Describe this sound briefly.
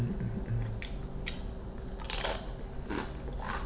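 Close-up chewing and biting of a burrito: a steady run of short, wet mouth clicks.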